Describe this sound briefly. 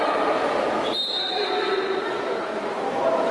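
Players and coaches shouting and calling during a water polo game, their voices echoing in an indoor pool hall, with a few short high steady tones among them.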